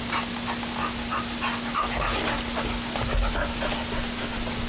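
Dog panting in short quick breaths, over a steady low hum, with a few louder thumps of movement between about two and three and a half seconds in.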